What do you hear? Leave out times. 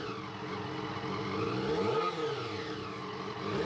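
Honda CBR400RR's inline-four engine free-revving through a BOS aftermarket sport silencer.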